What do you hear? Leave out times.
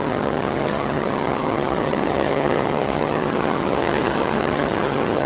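Steady rush of river rapids.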